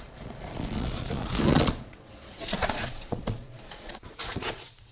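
A cardboard shipping box being opened: packing tape slit with a utility knife and the flaps pulled open and folded back, with scraping and rustling of cardboard. A sharp click comes first, the loudest scrape about one and a half seconds in.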